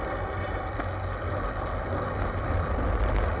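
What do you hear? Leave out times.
Steady low rumble of wind buffeting a bike-mounted camera's microphone, with tyre and road noise from a road bike riding along.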